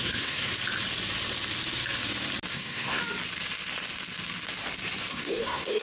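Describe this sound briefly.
Chopped onion, garlic and green chillies hitting hot oil in a metal karahi.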